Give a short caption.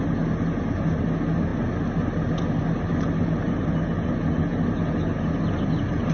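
A steady, low machine drone with an even hum, unchanging throughout.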